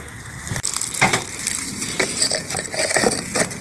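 Irregular light clicks and scrapes of a wooden block being pushed against a plastic hive entrance reducer to close off part of the hive entrance.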